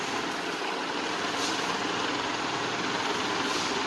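Steady background rumble and hiss, even throughout, with no distinct knocks or clicks.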